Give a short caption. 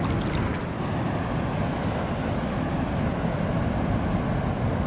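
Ocean surf washing onto a beach, with wind rumbling on the microphone.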